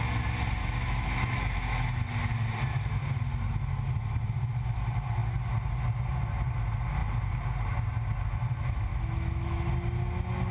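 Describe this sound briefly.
Car at speed on a race circuit, heard from a low-mounted onboard camera: heavy wind and road rumble, with the engine's note faintly rising several times as it accelerates through the gears.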